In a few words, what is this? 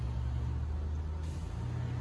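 vehicle engine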